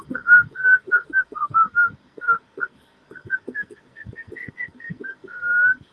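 Someone whistling a lively tune of short notes, climbing a little higher midway and ending on one longer note, over a string of soft low knocks.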